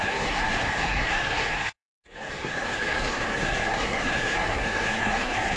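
Electric mountain bike's mid-drive motor whining steadily under pedalling, over the rush of tyres rolling on gravel. The sound cuts out completely for a moment a little over one and a half seconds in, then resumes.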